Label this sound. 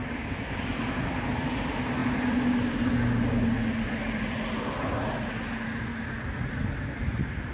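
vehicle engine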